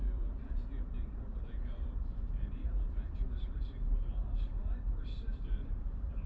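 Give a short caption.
Steady low rumble of a car's engine and tyres heard from inside the cabin as it drives along the track. An indistinct voice talks over it.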